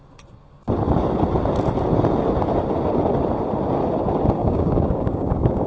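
Loud, rough rumbling noise that starts suddenly about a second in and keeps on: a vehicle moving over a rough track, with wind buffeting the microphone.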